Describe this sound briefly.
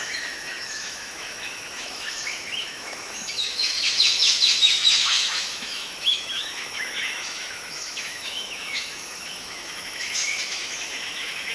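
Forest ambience.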